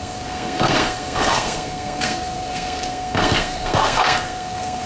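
Raw beef strips being scooped by hand off a cutting board and dropped into a stainless steel bowl of marinade: a few short, soft handling sounds, one about a second in and a quick cluster near the end, over a faint steady hum.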